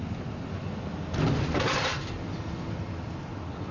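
Steady low rumble of road and engine noise inside a moving car's cabin. About one and a half seconds in comes a brief, louder burst of noise.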